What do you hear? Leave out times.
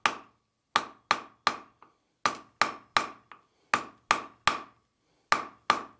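Hand hammer striking a wrought-iron bar at welding heat on a steel anvil, in quick runs of four to six ringing blows separated by short pauses: drawing out a forge-welded bundle of four bars.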